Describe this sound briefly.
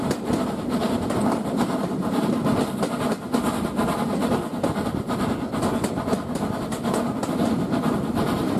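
Steam train running at speed, heard from an open carriage window: a steady rumble and clatter of the coaches' wheels on the track, with the LSWR S15 class 4-6-0 steam locomotive No 506 working ahead.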